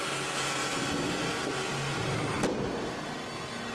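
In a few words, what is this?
CNC lathe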